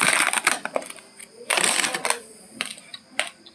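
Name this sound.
plastic bag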